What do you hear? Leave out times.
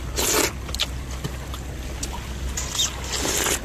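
Eating sounds: many short clicks and light clinks of hands picking cooked fish from plates and a wok.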